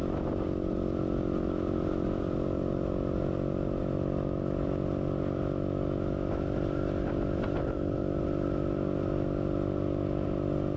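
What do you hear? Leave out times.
Motorcycle engine running at a steady cruising speed, its pitch holding almost level, with wind rumble on the microphone.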